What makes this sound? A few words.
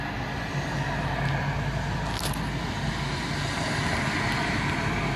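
ambient rumble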